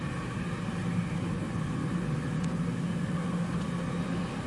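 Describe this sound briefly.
Bombardier Global 6000's twin Rolls-Royce BR710 turbofans at taxi power: a steady jet whine and rush as the business jet taxis.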